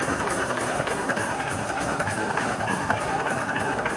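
Small steam engine running steadily off a vertical boiler, with a fast, even mechanical beat.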